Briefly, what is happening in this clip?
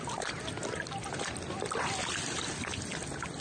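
Water dripping and trickling off a nylon gill net as it is hauled up out of the water, with small, irregular splashes.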